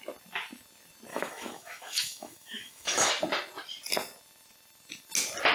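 A roll-top waterproof backpack being handled: the stiff coated waterproof fabric rustles and crinkles in irregular bursts as the rolled top is bent over, with a few sharp clicks.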